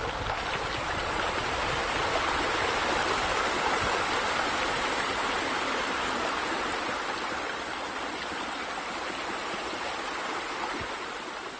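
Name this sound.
running water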